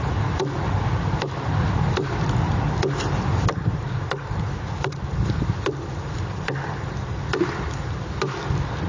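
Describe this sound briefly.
A wooden wedge being driven into a split in a red oak log by steady, repeated blows.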